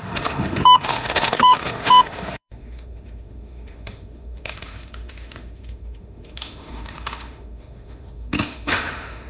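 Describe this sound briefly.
Supermarket checkout barcode scanner beeping about twenty times at an uneven pace as items are scanned, over the clatter of goods being handled.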